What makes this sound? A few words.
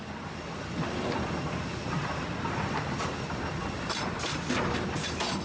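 board stacker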